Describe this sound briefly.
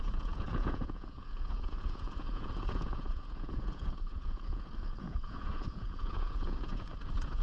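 Canyon Strive enduro mountain bike riding downhill on a bike-park trail: steady wind on the microphone over tyre rumble and the rattle of the bike on rough ground, with occasional sharp knocks from hits on the trail.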